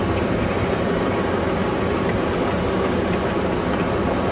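Car running and moving slowly over a snow-covered road, heard from inside the cabin: a steady engine and tyre rumble with a few faint clicks.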